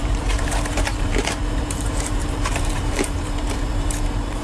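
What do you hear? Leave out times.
Ice cubes dusted with matcha powder being bitten and chewed, a dense, uneven run of sharp crunches and cracks, over a steady low hum.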